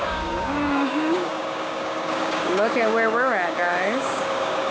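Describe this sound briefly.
Flatbed tow truck's engine running steadily.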